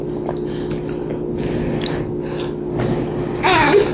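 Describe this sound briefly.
Chewing fufu and chicken stew close to the microphone.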